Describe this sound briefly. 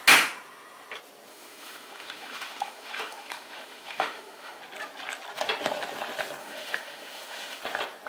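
A wire whisk beating a custard mixture of egg yolks, milk and cornstarch in a glass bowl.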